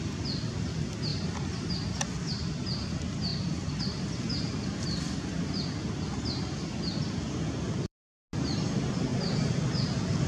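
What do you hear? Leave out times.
Outdoor ambience.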